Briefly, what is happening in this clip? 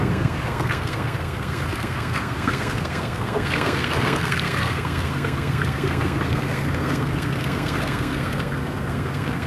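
Low steady hum of the gas-turbine helicopter destroyer Kaga's engines carried across open water, swelling a little at times. Under it runs a continuous hiss of wind and small waves.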